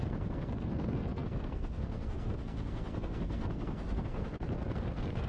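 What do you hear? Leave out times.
Bell UH-1 Huey helicopter in steady cruise, heard from inside its open-sided cabin: a loud, unbroken mix of turbine and two-bladed main rotor noise, with wind rushing over the microphone.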